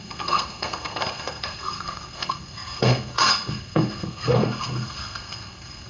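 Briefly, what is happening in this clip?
Hands handling a 3D-printed plastic speaker box and small circuit boards on a wooden workbench.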